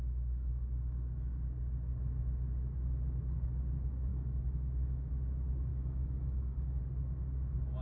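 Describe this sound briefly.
Steady low rumble of a car's engine and tyres on asphalt, heard from inside the cabin while driving.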